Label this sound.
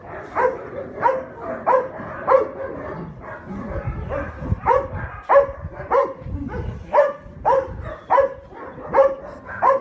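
dog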